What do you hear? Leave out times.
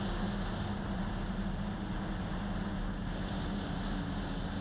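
2008 Polaris Dragon Turbo snowmobile running steadily at trail speed, with a dense rush of wind and track noise. Its engine note dips slightly.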